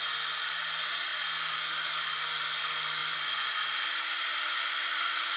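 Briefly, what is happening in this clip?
Electric angle grinder starting up.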